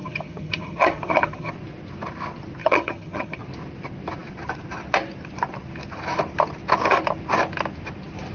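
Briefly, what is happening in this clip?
Scattered clicks and knocks of metal parts being handled as a new electric water heater heating element, held by its brass flange, is fitted into the tank opening.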